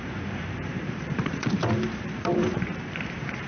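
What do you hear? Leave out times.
A jump rail knocked down.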